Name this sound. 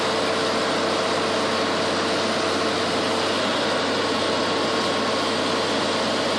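log loader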